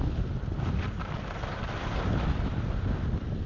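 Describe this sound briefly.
Wind rushing over the microphone of a camera carried by a skier moving downhill, with the hiss of skis sliding on the snow swelling and fading several times.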